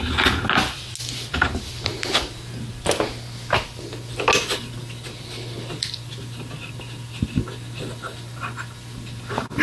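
Scattered clicks and knocks of hands handling plastic grille trim and its bolts while fitting them, the sharpest about half a second in, over a faint steady low hum.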